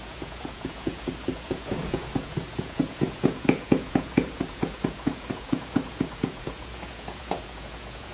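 Stainless steel mesh sieve being tapped to sift cake flour and baking powder into a glass bowl: a run of light, even taps, about five a second, growing louder toward the middle and then fading, with one last tap near the end.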